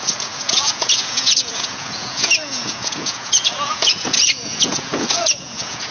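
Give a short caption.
Tennis rally on an outdoor hard court: many sharp racket-on-ball hits and ball bounces at irregular intervals, with short squeaks of tennis shoes on the court surface.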